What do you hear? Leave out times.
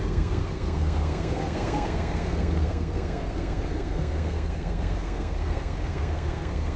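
Small ocean waves breaking and washing up a sandy shore, over a steady low rumble.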